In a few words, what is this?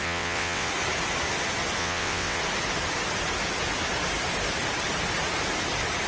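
rain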